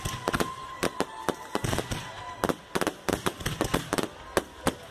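Firework bangs going off in quick, irregular succession, several sharp cracks a second. A thin, steady whistle runs under them through the first two seconds.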